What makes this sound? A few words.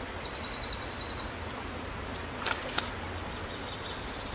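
bird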